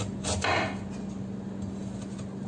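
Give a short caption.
Chef's knife slicing through peeled ginger root and knocking on a wooden cutting board.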